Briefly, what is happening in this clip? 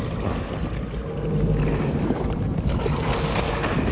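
Jet ski engine idling with a steady hum under wind and choppy water slapping the hull.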